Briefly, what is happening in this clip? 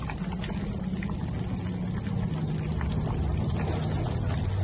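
Breaded pork chop shallow-frying in hot oil in a pan, nearly cooked: a steady sizzle with scattered sharp pops and crackles of spitting oil.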